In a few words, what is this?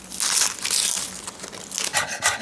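pepper mill, knife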